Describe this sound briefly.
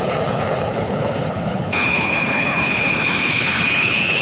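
Boeing X-32A jet engine running.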